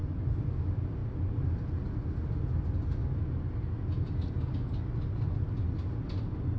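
Steady low rumbling background noise with faint scattered clicks, mostly in the second half.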